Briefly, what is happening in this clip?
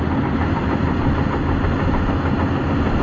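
Heavy diesel earth-moving machinery running steadily under work.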